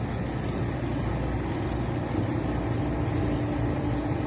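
Heavy construction machine engine running steadily with a low rumble; a steady higher hum joins about one and a half seconds in.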